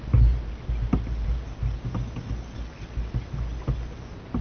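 Fishing reel being cranked against a hooked bass from an inflatable kayak: irregular short clicks and knocks, several a second, over a low rumble of wind and handling on the microphone.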